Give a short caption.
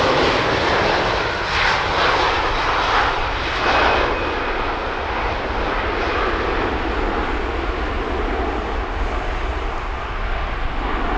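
Airbus A330-300's twin turbofan engines at take-off power, as the airliner makes its take-off roll and climbs away. A loud, steady jet roar runs throughout.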